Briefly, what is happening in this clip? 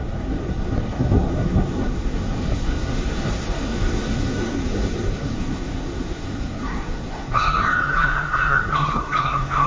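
Thunderstorm: rolling thunder rumbling several times over steady rain that grows louder.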